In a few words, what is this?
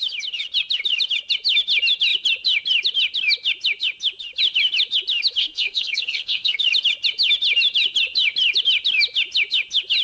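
bird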